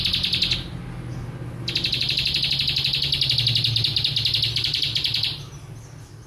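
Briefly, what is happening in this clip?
Plain prinia (ciblek sawah) singing in its 'ngebren' style.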